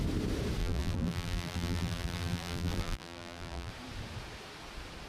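Wind buffeting the camera microphone outdoors in gusts. About two and a half seconds in it cuts off abruptly, leaving a faint steady hiss of outdoor background.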